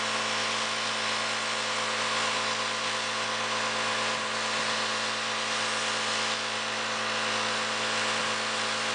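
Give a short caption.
Mazda 626 engine held at steady high revs through a burnout, holding one unchanging pitch without a break.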